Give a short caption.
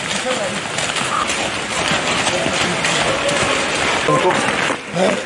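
Several runners' footsteps on a path of fallen leaves.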